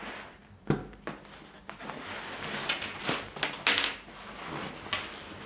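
Nylon compression sack of a Naturehike Snowbird down sleeping bag rustling and swishing as its straps are undone and the bag is worked loose and pulled out, with a sharp click about a second in.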